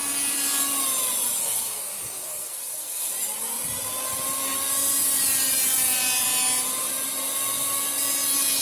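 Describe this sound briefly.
Electric hand planer shaving wood in a series of long passes. Its motor note dips and recovers as the blades bite, over a hiss of cutting that rises and falls with each pass.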